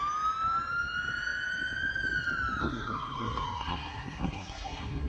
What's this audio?
Sound effects > Vehicles
VEHSirn-Samsung Galaxy Smartphone Police Siren, Going Off Nicholas Judy TDC
A police siren going off.
ambulance, fire-truck, going-off, off, Phone-recording, sounding-off